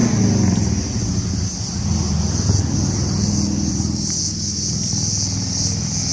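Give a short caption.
Steady high-pitched insect chorus.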